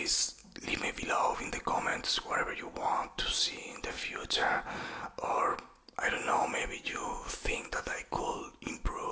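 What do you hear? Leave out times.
A man whispering close to the microphone, in short phrases with brief pauses.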